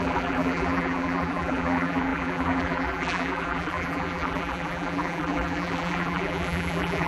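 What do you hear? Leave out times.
Boeing 767 airliner's twin jet engines at taxi idle: a steady jet rush with a low hum.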